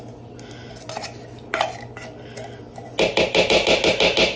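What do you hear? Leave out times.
A spoon scraping faintly and clicking inside a can of condensed cream of mushroom soup, getting the last of it out.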